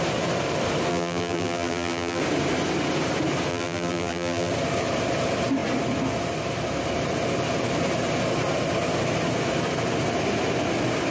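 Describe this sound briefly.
Corn grinding mill running steadily, a loud continuous mechanical noise as dehulled corn kernels are ground into grits.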